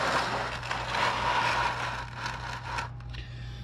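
Oil drain pan being dragged across the garage floor to sit under the oil filter housing: a gritty scrape lasting about three seconds, dying away near the end.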